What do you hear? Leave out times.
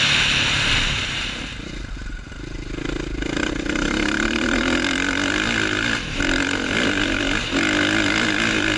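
2015 KTM 450 XC-F dirt bike's single-cylinder four-stroke engine being ridden under load, the revs rising and falling with the throttle.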